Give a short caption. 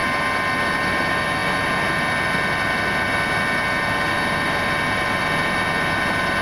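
Helicopter in flight heard from inside the cabin: a steady, unchanging engine whine with several tones over the rotor and airframe noise.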